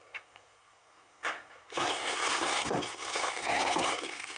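Clear plastic packaging bag crinkling and crackling as hands pull a power supply out of it. It begins with one short rustle about one and a half seconds in and runs on continuously from about two seconds in.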